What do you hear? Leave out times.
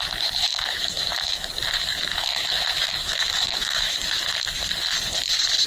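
Dense, irregular scratchy crackling and fine clicking over a steady high hiss, presented as the sound of ants crawling.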